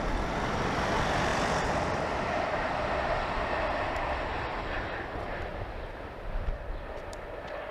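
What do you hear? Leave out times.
Loaded hopper wagons of a long freight train rolling past with a steady rumble and wheel noise.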